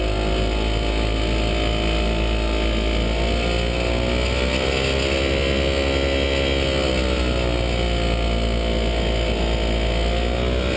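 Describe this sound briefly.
Falcon XP ultralight's engine running as the aircraft taxis on grass, heard loud and close from on board; the engine speed rises and falls several times.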